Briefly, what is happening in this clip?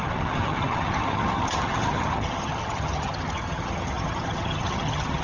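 Flood-swollen brook water rushing steadily past a concrete pipe mouth clogged with leaves and twigs.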